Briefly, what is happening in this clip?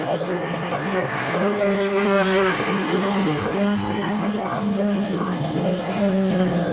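Several banger race cars' engines running and revving together as they lap a shale oval.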